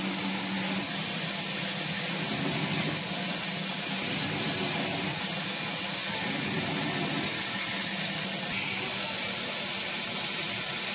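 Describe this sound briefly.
Belt grinder running, a steady hiss over a motor hum, as a 440C steel knife blade is ground against the abrasive belt.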